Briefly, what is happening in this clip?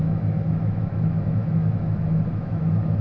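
John Deere tractor's diesel engine running steadily, heard from inside the closed cab.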